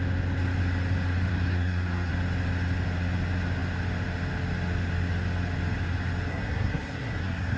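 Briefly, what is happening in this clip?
American Champion Super Decathlon's four-cylinder Lycoming engine and propeller running steadily in cruise flight, heard inside the cockpit with airflow noise over the cabin.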